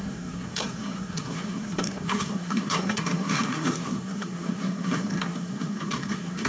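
Irregular small clicks and taps of wire terminals and connectors being handled and pushed onto a furnace control board, over a steady low hum.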